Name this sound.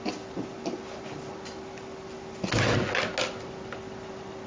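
body impact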